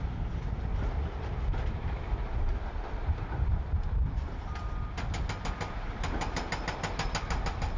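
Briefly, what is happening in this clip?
Volvo L350F wheel loader's heavy diesel engine running hard as it works and carries rock, with a reversing alarm beeping in regular pulses for stretches.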